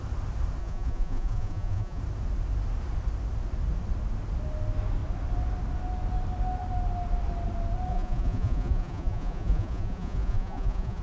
soundscape at new jewish cemetery. sounds of the nearby container station in the background